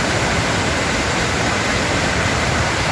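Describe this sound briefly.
Steady rushing of a waterfall, with white water pouring over rocky cascades.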